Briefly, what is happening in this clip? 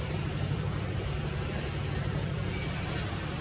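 Steady, high-pitched insect chorus in tropical forest, a continuous shrill drone, over a low steady rumble.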